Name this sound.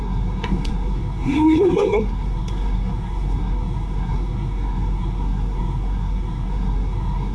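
cat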